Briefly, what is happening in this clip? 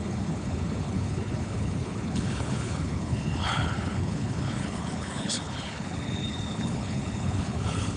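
Freight train of autorack cars rolling past: a steady low rumble of wheels on rail, with a few brief high tones.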